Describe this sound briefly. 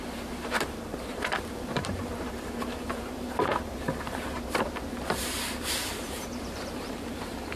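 An insect buzzing steadily, with a few sharp wooden knocks as a birch board is set down on a log rack and handled.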